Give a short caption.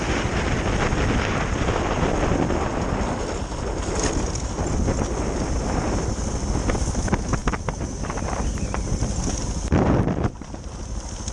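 Suzuki DR650's single-cylinder engine running under way, mixed with wind buffeting the helmet-mounted microphone.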